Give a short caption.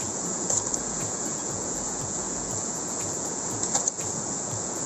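Steady rush of a fast mountain stream, with a few sharp metal clinks and knocks of a steel pry bar against rock as a crevice is worked for gold.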